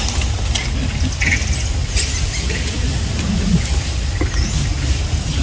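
A few short, high-pitched animal chirps and squeaks scattered over a steady low rumble, with one brief lower call about three and a half seconds in.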